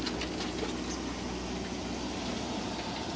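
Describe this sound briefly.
JCB backhoe loader's diesel engine running steadily under load while its front bucket pushes and spreads gravel, with stones clattering and knocking against the bucket.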